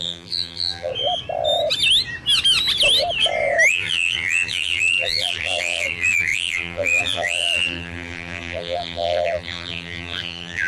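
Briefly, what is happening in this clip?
Many small songbirds chirping and twittering continuously.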